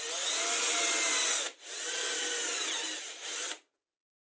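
Cordless drill boring holes in a wooden board: two runs of about two seconds each with a brief break between.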